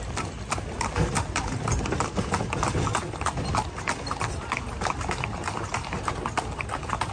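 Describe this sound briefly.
Carriage horse's hooves clip-clopping on the road in a quick, even rhythm as it pulls a horse-drawn calèche, over a steady low rumble.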